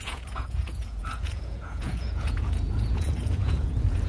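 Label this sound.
footsteps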